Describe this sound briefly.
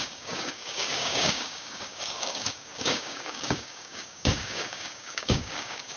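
Rustling of leaves and stems.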